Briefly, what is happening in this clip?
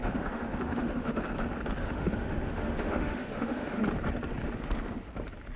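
Mountain bike rolling down a dirt trail: a dense rush of tyre and wind noise with scattered clicks and knocks from the bike clattering over rough ground.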